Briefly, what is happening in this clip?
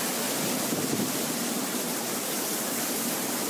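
Hurricane-force wind and driving rain: a loud, steady rush of noise with a low drone underneath, holding level without letting up.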